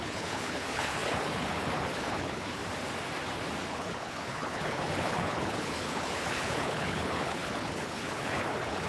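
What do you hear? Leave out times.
Atlantic surf breaking on the shore.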